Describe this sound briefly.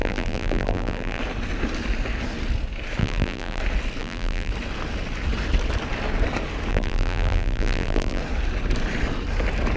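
Specialized Stumpjumper mountain bike ridden fast down a dirt singletrack: a continuous rush of tyre noise and wind rumble on the camera microphone, with the bike rattling and a few sharp knocks as it hits bumps.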